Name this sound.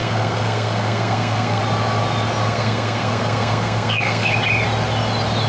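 bird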